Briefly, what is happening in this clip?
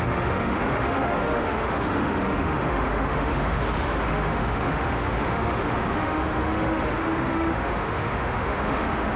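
Electric metro train running.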